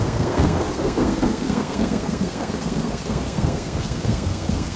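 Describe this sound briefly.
Thunderstorm.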